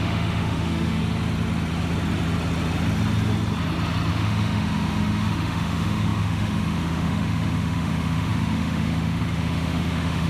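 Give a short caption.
Scag Tiger Cub zero-turn riding mower with a 61-inch deck running steadily while mowing grass, its engine holding an even, constant hum.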